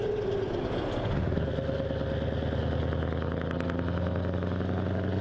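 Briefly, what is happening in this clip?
Scania 164 truck's V8 diesel with an open exhaust pipe running.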